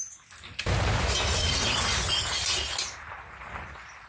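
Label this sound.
spatula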